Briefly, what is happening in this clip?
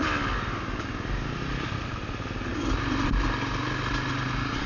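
Dirt bike engines running at low revs as the bikes move along the trail.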